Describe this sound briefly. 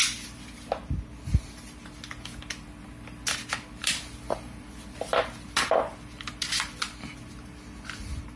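Scattered sharp clicks and knocks of an IWI X95 rifle's polymer handguard and rail being handled, with the handguard fitted to and taken off the rail.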